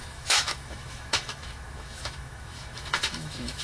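A sharp click about half a second in, then three or four fainter clicks spread through the rest, over a steady low hum.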